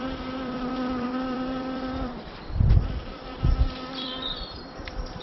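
A bee buzzing at one steady pitch. The buzz stops about two seconds in and comes back faintly a second later. Two dull low thumps, the loudest sounds, fall about two and a half and three seconds in.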